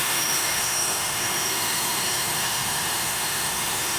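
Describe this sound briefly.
Oster Classic 76 barber's hair clipper running steadily with a hum and hiss as its blade cuts hair, pushed up the back of the head against the grain.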